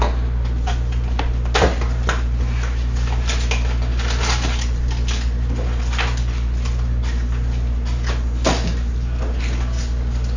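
Hockey trading cards being flicked and slid one by one through the hands, a run of light clicks and papery swishes, with sharper snaps about one and a half seconds in and near the end. A steady low hum runs underneath.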